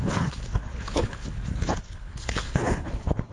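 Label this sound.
footsteps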